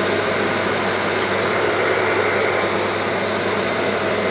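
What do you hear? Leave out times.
Wood lathe motor running with a steady hum while a sanding block is pressed against the face of the spinning wooden stool seat to true it flat.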